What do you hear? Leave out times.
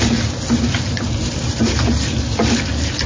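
Cut chicken pieces being mixed by a hand in a plastic glove in a thick oyster-sauce and soy marinade: soft wet squelches and irregular small clicks as the pieces are turned and squeezed. A low steady hum runs under it.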